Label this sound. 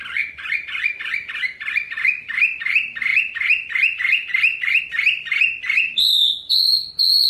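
songbird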